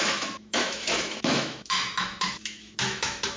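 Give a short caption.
Kitchen cooking clatter: a rapid run of sharp clicks and knocks as eggs are cracked into a frying pan and utensils and dishes are handled, over a steady low hum.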